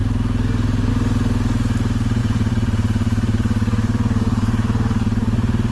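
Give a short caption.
Quad bike engine running steadily at an even cruising speed, with a fast, even exhaust beat.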